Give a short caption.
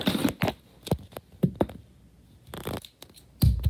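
Handling noise as toy figures and accessories are moved around: rustling and crinkling with a few sharp clicks.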